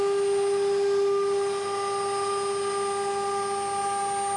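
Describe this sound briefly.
High-speed electric spindle of a multi-spindle CNC wood router whining steadily at one high pitch while its bit routes lettering into a wooden board, with cutting noise underneath.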